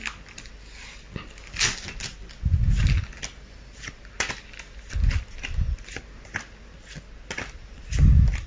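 Pokémon trading cards being flicked through one by one, card edges sliding and snapping against the stack in a run of short clicks and rustles. A few low thumps come through as well, the loudest about two and a half seconds in and near the end.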